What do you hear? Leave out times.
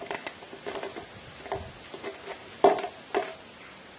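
Oil being poured from a plastic measuring jug into the gearbox of a Harrison M300 lathe apron: a run of irregular small splashes and knocks.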